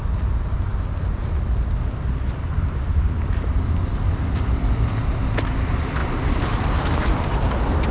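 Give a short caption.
Urban street ambience: road traffic, cars driving past over a steady low rumble.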